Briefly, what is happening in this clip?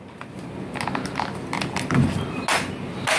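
Sharp plastic-and-metal clicks from the stock of a WE SCAR-L gas blowback airsoft rifle being worked by hand.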